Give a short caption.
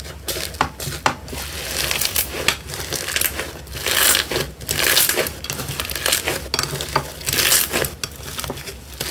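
Slime being squeezed and pressed by hand, giving dense, irregular crackling and popping.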